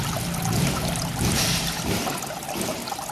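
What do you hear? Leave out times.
Water trickling and splashing down the rocks of a miniature rock-garden fountain into its small pool: a continuous trickle with irregular louder splashes.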